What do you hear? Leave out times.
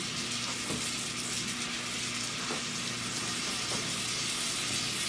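Steady sizzling hiss of blackberries cooking down in a saucepan on the stove.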